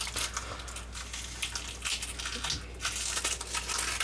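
Crinkling rustle and scattered small clicks of something being handled, with one sharper click about two seconds in.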